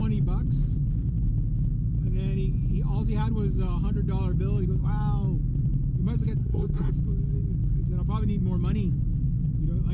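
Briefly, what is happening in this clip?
Steady road and engine rumble inside the cabin of a moving Honda car, with a man's voice talking on and off over it.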